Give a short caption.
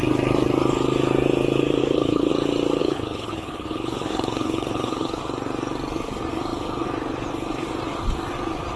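Small motorcycle engine running steadily close by.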